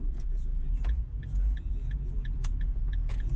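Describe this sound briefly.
Car driving, heard from inside the cabin: a steady low rumble of engine and road noise, with scattered sharp clicks and knocks.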